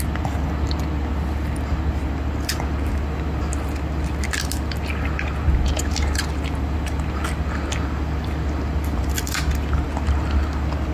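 Shih Tzu puppy biting and crunching a hard dog biscuit held in a hand: scattered crisp crunches and clicks, the sharpest about nine seconds in.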